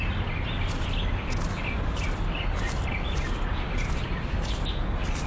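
Outdoor ambience: small birds chirping now and then over a steady low background noise.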